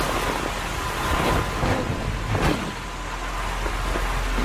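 Electric pedestal fans running: a steady whooshing hum with a faint steady tone over it. A few louder rustles and a soft thump come about one and a half and two and a half seconds in, from a man dropping onto a sofa.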